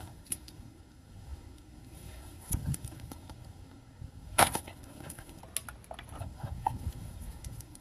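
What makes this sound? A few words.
impact wrench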